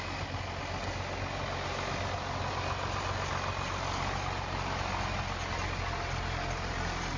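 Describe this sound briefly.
Water bowser truck's diesel engine running steadily as the truck drives slowly up and past at close range on loose graded soil.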